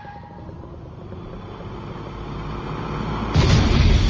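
A heavy tow truck's engine grows steadily louder, then a loud crash about three and a half seconds in as the truck smashes through a concrete bridge railing.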